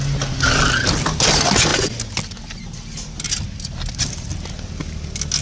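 Sportbike going down: a cluster of hard knocks and scraping clatter about a second in, then the engine running low at idle with scattered small clicks and rattles.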